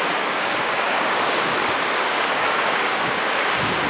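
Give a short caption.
Moderate Baltic Sea surf breaking and washing up a sandy beach: a steady, unbroken rush of waves, picked up by a camera's built-in microphone.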